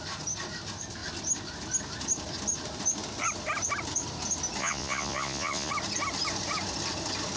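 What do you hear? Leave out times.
Tractor-driven threshing machine running steadily.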